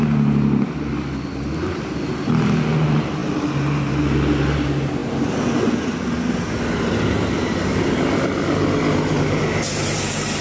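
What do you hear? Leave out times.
Engine brakes (jake brakes) on heavy diesel trucks, loud and coming in stretches that start and stop as the trucks slow.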